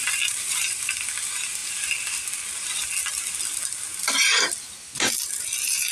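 Oil sizzling under a methi paratha frying on a flat griddle (tawa), with a metal spatula pressing it. There is a brief scrape a little past three and a half seconds in and one sharp tap of the spatula on the pan about four and a half seconds in.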